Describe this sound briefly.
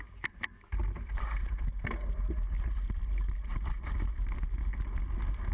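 Mountain bike riding noise heard through a handlebar-mounted action camera's waterproof housing.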